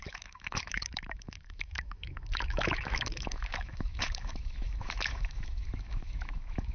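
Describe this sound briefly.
Water splashing and sloshing close around a harness-mounted GoPro as a Dutch Shepherd swims through lake water, with a dense, irregular run of splashes from the dog's paddling over a steady low rumble of water.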